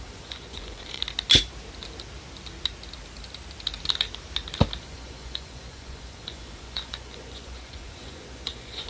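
A sharp click about a second in from a gas lighter's push-button igniter, then small clicks and taps as the model steam engine's little metal burner tray is handled and lit. There is a second sharp click about four and a half seconds in.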